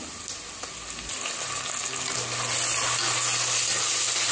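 Sliced onions, mint and green chillies sizzling in hot oil and ghee in a pressure cooker as a wooden spatula stirs in fresh ginger-garlic paste. The sizzle starts faint and grows louder and steadier from about one and a half seconds in.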